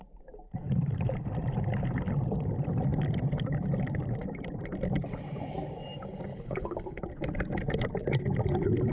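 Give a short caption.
Scuba diver's exhaled breath bubbling out of the regulator underwater.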